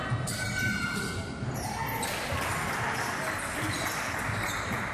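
Basketball game sounds in a large gym: a ball bouncing on the hardwood floor, footfalls and indistinct voices of players and spectators, all echoing in the hall.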